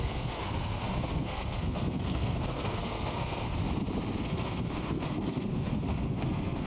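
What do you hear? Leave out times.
Wind rushing over the microphone of a camera on a moving bicycle: a loud, steady rushing noise with constant small flutters.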